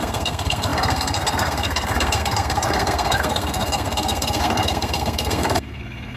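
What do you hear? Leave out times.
Engine of a tripod pile-boring rig's winch running steadily with a rapid knocking beat.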